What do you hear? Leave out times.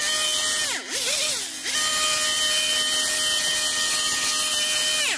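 Stihl HS 46 two-stroke petrol hedge trimmer running at full throttle as it cuts the hedge, the throttle briefly let off and reopened several times.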